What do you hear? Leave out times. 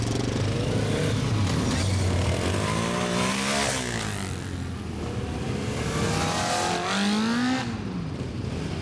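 Several sport quads (ATVs) pulling away and accelerating past one after another, their engines revving up through the gears, with the pitch climbing and dropping again and again as each machine passes.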